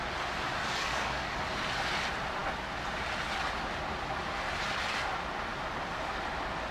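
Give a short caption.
Steady rain hiss with bare feet kicking and splashing through shallow running water in a flooded gutter, the splashes swelling a few times.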